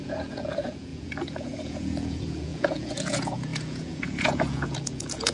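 Irregular crunching, clicking and scraping on dry dirt and dead leaves, busier in the second half, over a faint steady low hum.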